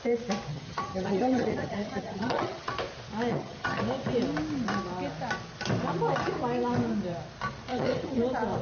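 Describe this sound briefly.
Two wooden spatulas stir-frying sausages and vegetables in a frying pan: a steady sizzle with repeated scraping and clacking against the pan.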